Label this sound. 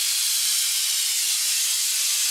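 torch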